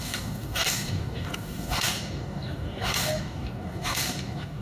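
Airsoft gun firing single shots: four sharp snaps about a second apart, after a fainter click.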